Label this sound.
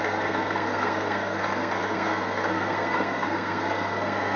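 milling machine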